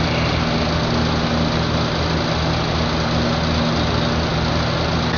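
Steady low mechanical hum with several low held tones, like an idling engine; a thin high tone comes in near the end.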